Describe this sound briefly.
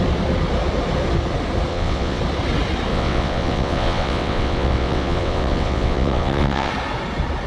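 Steady machinery noise from a JB62D walking piling rig running under test, an even rush with a faint hum.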